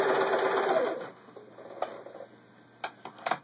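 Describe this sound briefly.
Singer 353 Genie zigzag sewing machine running steadily at speed, sewing a zigzag stitch.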